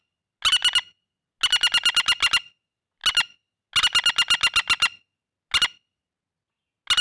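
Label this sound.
woodpecker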